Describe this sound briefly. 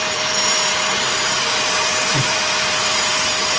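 Vacuum cleaner running steadily, its wand held to the open parcel and sucking out loose packing flakes.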